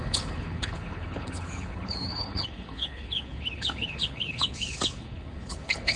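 A tennis ball struck sharply by a racket at the very start, followed by a few fainter knocks. From about two seconds in, a bird sings a quick run of about ten short, high chirping notes lasting about three seconds, over steady low background noise.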